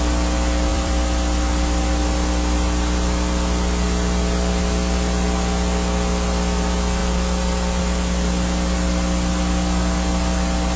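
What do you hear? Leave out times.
Steady electrical mains hum with a buzzy string of overtones over a faint hiss, unchanging and with nothing else heard.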